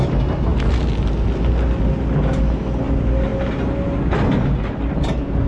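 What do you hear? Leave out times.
Kobelco crawler excavator's diesel engine running under load, with clanks and scrapes of the bucket and stones against rock and soil.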